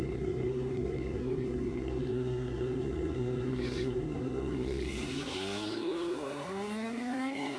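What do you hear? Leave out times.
Kawasaki Z900 inline-four running through a Mivv Suono Black slip-on exhaust.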